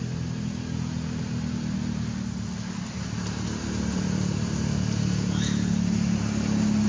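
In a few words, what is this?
engine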